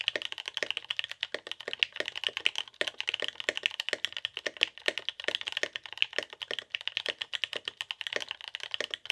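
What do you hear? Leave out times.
Continuous typing on a Laneware LW-75 prototype custom mechanical keyboard with stock Gateron Oil King linear switches, NicePBT keycaps and an aluminium plate: a dense, unbroken stream of keystroke clacks.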